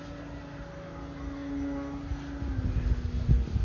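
Balsa RC P-51 model's motor and propeller droning overhead: one steady tone that swells about halfway and then drops a little in pitch as the plane passes. Wind rumbles on the microphone, strongest near the end.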